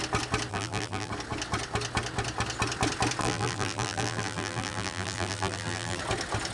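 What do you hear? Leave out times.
Lanz Bulldog 25 PS tractor's 4.7-litre single-cylinder two-stroke hot-bulb engine idling, a steady run of rapid, even firing beats.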